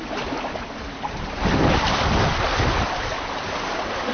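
Wind buffeting the microphone over choppy sea water washing and lapping. The gusts grow stronger about one and a half seconds in.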